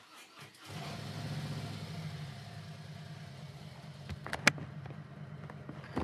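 Harley-Davidson V-twin engine being started hot: about a second of electric-starter cranking, then it catches, runs up briefly and settles into a steady idle. Two sharp clicks come later, one past the middle and one near the end.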